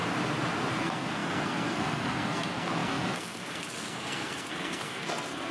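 Battered seafood pieces deep-frying in a wok of hot oil, a dense steady sizzle over the burner. A little over three seconds in it cuts to a quieter wok burner sound.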